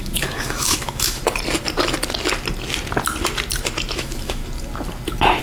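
Close-miked chewing of a chocolate-dipped strawberry: a dense run of small wet clicks and crackles, with a louder smack near the end.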